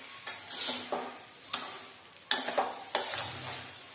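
A steel spoon stirring steamed Indian gooseberries (amla) and sugar in a stainless steel kadhai, as the sugar is mixed into the still-hot fruit to melt. Irregular scraping strokes across the pan, with several sharp clinks of spoon on metal.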